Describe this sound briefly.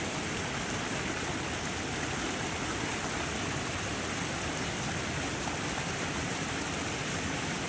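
Rain-swollen creek running fast over rapids: a steady, unbroken rush of water.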